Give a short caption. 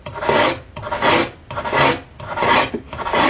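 Kitchen knife slicing a firm, unripe peeled mango into thin slices on a wooden cutting board.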